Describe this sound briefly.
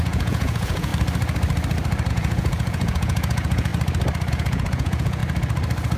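Long-tail boat's engine running steadily at cruising speed, with water rushing past the hull.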